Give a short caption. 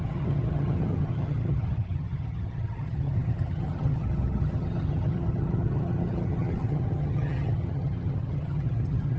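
Busy street traffic: a steady low engine drone with several short, high-pitched horn toots scattered through.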